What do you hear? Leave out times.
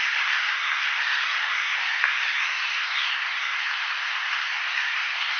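Steady hiss with a few faint, scattered ticks.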